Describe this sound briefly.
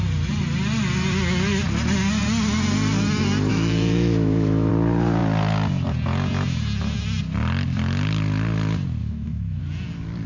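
ATV engine being ridden hard, its pitch climbing and falling repeatedly as the throttle is opened and shut through the turns.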